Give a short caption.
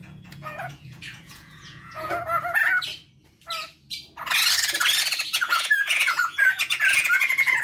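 A male and female poksay jambul (white-crested laughingthrushes) calling loudly together in long bouts of raucous chattering.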